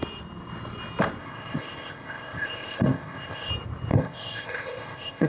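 Sharp knocks and slaps from wet clay being packed into a wooden hand brick mould and the mould being handled: three distinct knocks spaced a second or more apart, then two smaller ones near the end.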